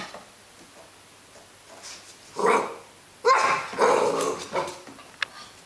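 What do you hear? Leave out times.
Greater Swiss Mountain Dog puppy barking.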